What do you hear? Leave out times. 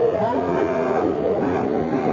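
Several people's voices overlapping, laughing and calling out.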